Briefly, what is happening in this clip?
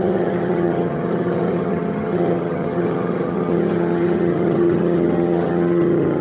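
GIO X35 dirt bike engine running at a fairly steady throttle, its pitch rising and falling gently.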